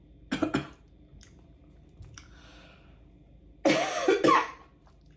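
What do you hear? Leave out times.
Boiled crawfish being peeled and eaten close to the microphone: a handful of separate short bursts of shell cracking, sucking and chewing between quiet stretches.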